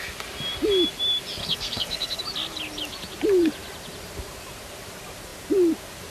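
Male sharp-tailed grouse cooing in courtship display on a lek: three short, falling hoots about two and a half seconds apart, with softer, level coos between them. These are the calls made with the inflated purple neck sacs.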